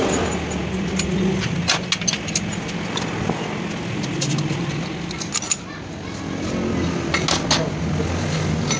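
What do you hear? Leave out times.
Light metallic clinks and taps of engine parts being handled (pistons, connecting rods and bearing shells), over a steady low motor rumble.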